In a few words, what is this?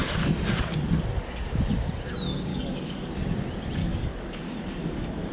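bird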